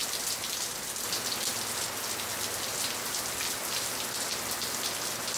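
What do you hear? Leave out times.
Steady patter and hiss of water, like rain on a surface: a dense, fine crackle, strongest in the high range, running evenly without change.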